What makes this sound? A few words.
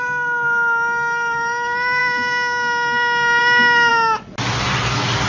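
cat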